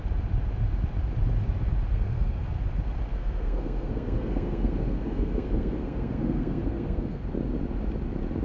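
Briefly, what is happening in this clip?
2023 Jeep Gladiator driving off-road over snow.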